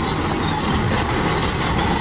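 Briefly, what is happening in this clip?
Heavy construction machinery running steadily: diesel engines, with high-pitched metallic squeals that come and go, typical of crawler tracks.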